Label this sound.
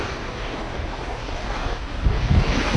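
waves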